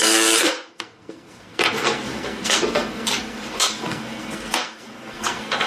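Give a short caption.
A cordless drill boring into a pine board, running in several long bursts whose motor pitch rises and falls under load.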